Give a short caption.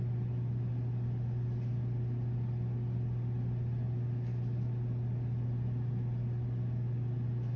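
A steady low hum with a faint hiss over it, unchanging throughout: background room noise. A few faint ticks are heard now and then.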